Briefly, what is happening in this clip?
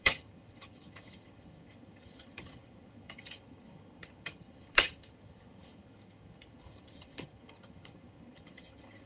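Plastic clicks and snaps of an Aiwa PX477 cassette Walkman's casing and mechanism being handled and pressed back together.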